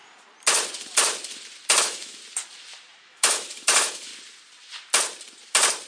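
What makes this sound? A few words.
rifle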